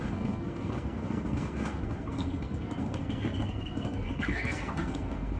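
A bird calling in a strained way, like a sick bird: a thin high note in the middle, then a short, louder call about three-quarters of the way through, over a steady outdoor background hum.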